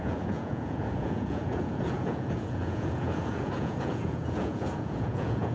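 Tatra T3E tram running along the track, a steady rumble of wheels on the rails with a few light clicks over rail joints.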